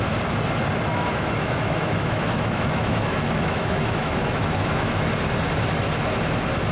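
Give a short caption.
Steady low noise of a moving vehicle's engine and tyres on a rain-wet road.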